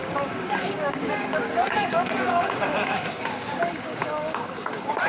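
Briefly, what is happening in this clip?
Indistinct voices of a group of people talking.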